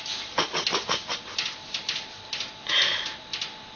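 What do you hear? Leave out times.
A conure pecking and tugging at a paper towel.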